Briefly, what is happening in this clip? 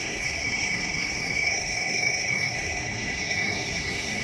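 Electric scissor lift's drive motor running with a steady drone and a constant high whine.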